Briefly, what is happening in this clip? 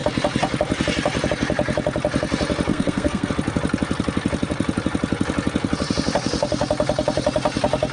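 Mobile circular sawmill running steadily under its engine, with the spinning blade ripping through a log in several stretches, each adding a high rasping whine over the steady drone.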